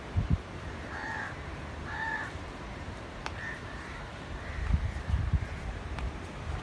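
A crow cawing: two clear caws about a second apart, then three fainter calls, over a low rumble with a few dull thumps.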